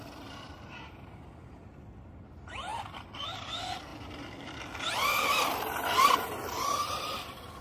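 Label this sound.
RC car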